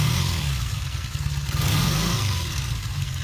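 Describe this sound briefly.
Triumph 5TA Speed Twin's 490 cc parallel-twin engine idling steadily.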